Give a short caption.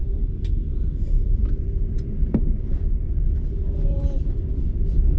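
Passenger train running: a steady low rumble of the moving carriage with scattered knocks and clicks from the wheels and car body.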